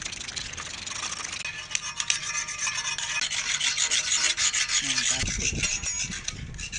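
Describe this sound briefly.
Rapid back-and-forth rubbing or abrading strokes, dense and scratchy, typical of hand work on a bike part during restoration.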